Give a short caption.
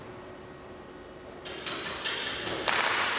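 Handheld angle grinder cutting into metal.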